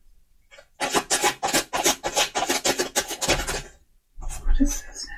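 A deck of tarot cards being shuffled: a fast, even run of crisp card flicks for about two and a half seconds, then a softer rustle of cards with a low thump as they are handled on the table.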